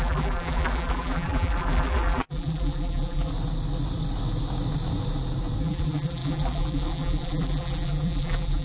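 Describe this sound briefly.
Road traffic and wind noise picked up by a camera on a moving bicycle, steady and loud. It is cut into several clips.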